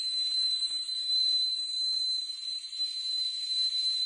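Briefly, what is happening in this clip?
Steam escaping from a Wilesco D32 model steam engine's boiler as one steady, high whistle.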